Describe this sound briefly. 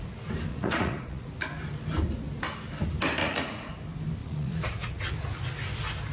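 Clinks, knocks and scrapes of tools and paint containers being handled on a studio worktable.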